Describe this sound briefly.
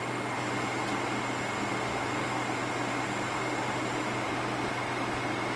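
Steady background hum and hiss, like an air conditioner or fan running, with a faint steady high tone.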